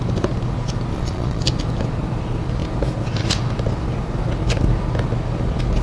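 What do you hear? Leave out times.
Scattered light clicks and scrapes as small screws are handled and started by hand into the plastic back housing of a motorcycle instrument cluster, over a steady low hum.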